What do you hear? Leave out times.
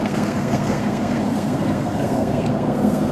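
Boat engine running steadily at idle, a constant low hum.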